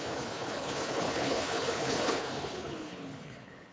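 Philips PowerCyclone 4 XB2140 bagless canister vacuum cleaner with an 850 W motor, running at its high suction setting. About two seconds in there is a click, and the motor winds down with a falling whine as it is switched off.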